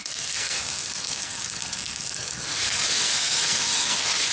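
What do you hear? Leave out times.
Garden sprinklers turning on.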